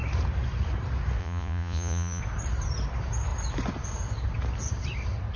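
Birds chirping in short, high, repeated calls over a steady low rumble, with the sound fading near the end.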